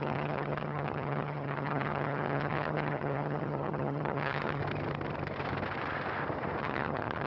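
Wind buffeting the microphone of a phone held on a moving motorcycle, over the motorcycle engine's steady low hum, which weakens about six seconds in.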